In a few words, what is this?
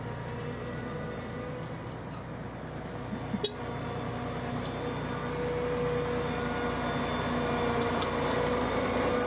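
combine harvester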